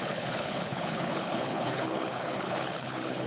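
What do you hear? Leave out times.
RAF AgustaWestland AW101 Merlin helicopter taxiing with rotors turning: the steady whine of its three turboshaft engines under a rapid, even beat from the rotor blades.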